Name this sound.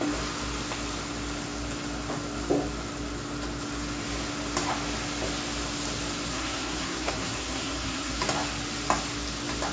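frying food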